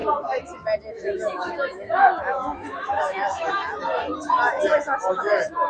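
Speech: a woman talking, with background chatter.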